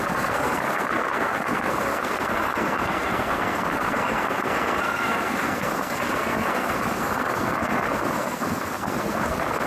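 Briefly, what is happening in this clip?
Steady rushing wind and road noise from a moving vehicle.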